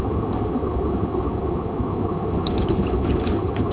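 Small brass-tone bells on a pair of dangle earrings jingling as the earrings are shaken: a bright, high tinkling that starts about two and a half seconds in.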